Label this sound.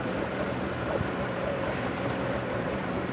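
boat engine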